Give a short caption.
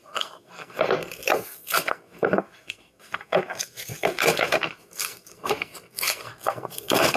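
Clear plastic and card toy packaging being handled, pried open and torn.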